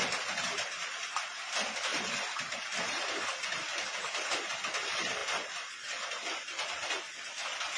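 Steady rain falling: an even hiss flecked with fine splashy crackle.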